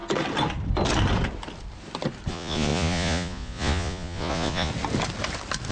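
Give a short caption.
Rubbish being handled and shifted in a dumpster: irregular knocks, clatter and rustling.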